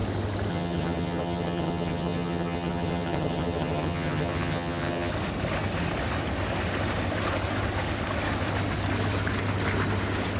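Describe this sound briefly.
Hot tub jets running: a steady low pump hum under continuous churning, rushing water.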